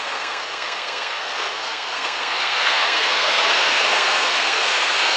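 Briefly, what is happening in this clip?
Sea surf washing onto a beach.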